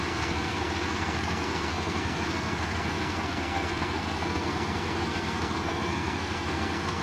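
Gobind 988 combine harvester's engine and machinery running steadily while it unloads wheat grain through its auger into a trolley.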